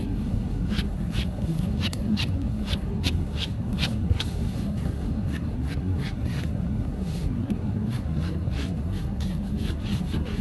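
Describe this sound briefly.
Fine-tip ink pen scratching across paper in many quick, short hatching strokes, heard as irregular rapid ticks over a steady low room hum.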